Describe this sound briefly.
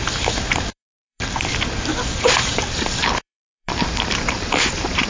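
Newborn Great Pyrenees puppy suckling on a baby bottle's nipple: small wet sucking clicks with a few brief squeaks.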